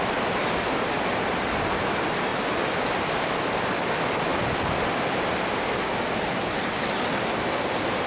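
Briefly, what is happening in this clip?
Steady rushing noise with no clear tone or rhythm: wind on the microphone.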